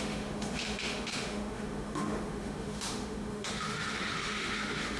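A measuring spoon clinking against a small cup, with several sharp clinks, then a stretch of stirring near the end.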